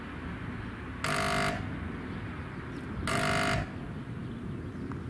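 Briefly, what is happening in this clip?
Soviet-type (SSSR) level-crossing warning buzzer.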